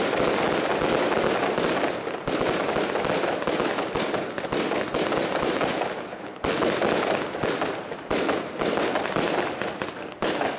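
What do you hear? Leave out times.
Golden Dreams consumer fireworks cake firing shot after shot: a rapid, continuous string of sharp launch pops and bursts.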